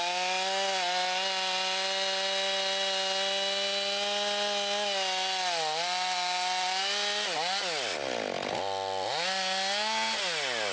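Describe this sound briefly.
Stihl MS 500i fuel-injected two-stroke chainsaw at full throttle, cutting through a big jarrah log; the engine pitch sags briefly under load several times.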